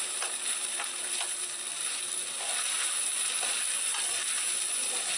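Kimchi fried rice frying in margarine in a deep pan, sizzling steadily, while a spatula stirs it with repeated scraping knocks against the pan about twice a second.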